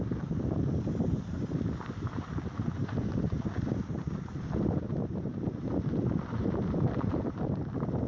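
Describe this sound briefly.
Wind buffeting the microphone.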